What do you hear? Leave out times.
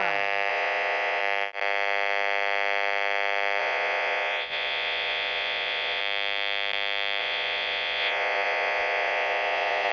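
High-frequency RF meter's speaker buzzing steadily as it turns the pulsed microwave signal of a VTech cordless phone base into audio: a dense, even buzz.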